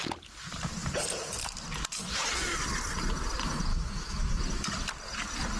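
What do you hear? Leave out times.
Scattered knocks, clicks and rustles as an angler handles a fish and his gear.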